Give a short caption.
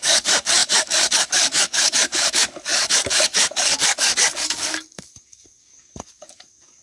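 Hand sawing through the crooked end of a bamboo (taquara) pole, in quick, even back-and-forth strokes.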